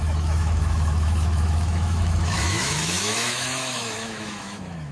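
Rock-crawler buggy's engine running at low revs as it climbs a rock ledge, then revved up and back down about three seconds in, with a loud rushing noise over the rev.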